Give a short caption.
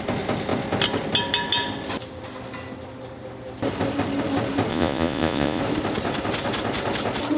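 Electric rice-cake pounding machine with a granite bowl, mashing and kneading steamed glutinous rice.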